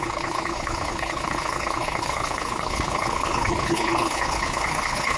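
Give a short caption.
Scania R410 truck's 13-litre six-cylinder diesel idling steadily.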